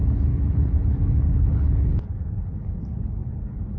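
Road and engine noise inside a moving car at motorway speed, a steady low rumble with a faint steady hum. About two seconds in it cuts off suddenly to a quieter rumble.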